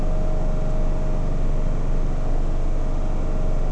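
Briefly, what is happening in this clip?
Steady machine hum of an ACHI IR6500 infrared BGA rework station running while it heats the board for reflow.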